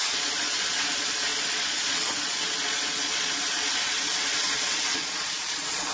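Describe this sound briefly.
Handheld plasma cutter cutting through a steel tube.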